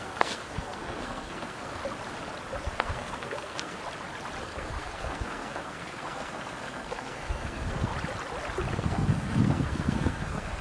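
A small, shallow stream running over riffles, a steady rush of water. From about seven and a half seconds in, a louder low rumble joins it for a few seconds.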